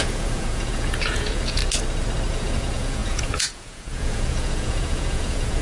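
Metal clicks of a Wenger Pocket Grip multi-tool being folded shut and locked: three sharp clicks, the loudest a little past halfway, with faint handling in between.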